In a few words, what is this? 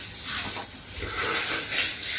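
handling noise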